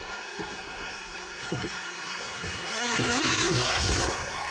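Radio-controlled speedboat running on the lake with a steady motor whine, which rises in pitch about three seconds in as the boat speeds past close by. A loud rush of spray follows as it throws water across the camera, then the sound fades.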